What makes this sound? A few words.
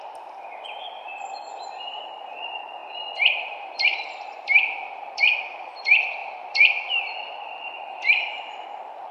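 songbird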